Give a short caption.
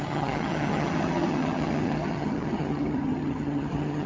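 JCB backhoe loader's diesel engine revving up and dropping back again and again as it works the front bucket into a pile of rocks and drives off loaded.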